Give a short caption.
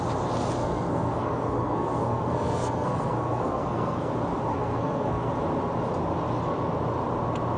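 A steady low mechanical drone with a few constant hum tones, unchanging in level throughout.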